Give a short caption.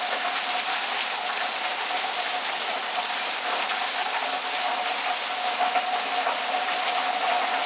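Heavy thunderstorm rain pouring down in a steady rush, with water gushing off a roof edge.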